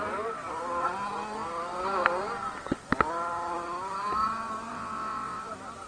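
Radio-controlled off-road car's motor buzzing, its pitch rising and falling as it speeds up and slows around the track. A few sharp knocks come about halfway through.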